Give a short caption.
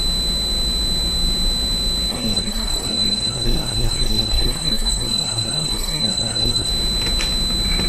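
Steady background hum and hiss with a constant high-pitched whine, typical of electrical noise picked up by a recording setup.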